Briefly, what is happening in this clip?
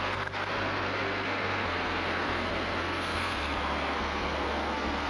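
Steady roar of Niagara Falls, with wind rumbling on the microphone.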